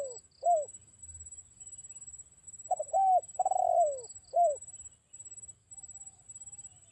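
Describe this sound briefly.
Spotted dove cooing.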